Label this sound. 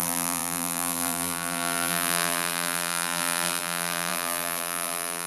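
jet turbine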